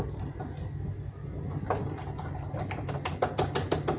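Red silicone-coated wire whisk beating egg-and-flour batter in a glass bowl: a few soft taps at first, then from about halfway a quick run of light clicks against the bowl, several a second.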